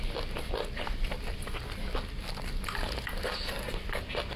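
Close-miked eating of saucy chicken drumsticks: wet chewing, lip smacks and mouth clicks in a quick, irregular series.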